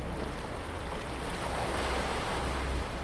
開元港, Koto island - Tidal waves
On the pier, Tidal waves, Consumers slope block, Construction cranes
Zoom H2n MS+XY